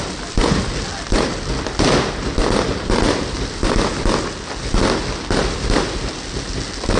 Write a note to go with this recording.
New Year celebration with fireworks. Zoom H2 recorder with SP-TFB-2 binaural microphones.